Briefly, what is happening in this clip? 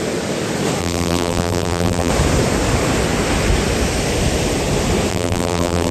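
Small surf waves breaking and washing up a sandy beach.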